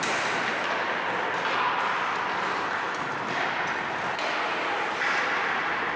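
Ice hockey rink during play: a steady wash of rink noise with scattered sharp clacks, as of sticks, puck and skates on the ice, and a low thud near the end.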